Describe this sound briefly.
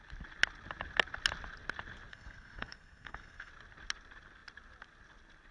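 Mountain bike running down a rough dirt trail.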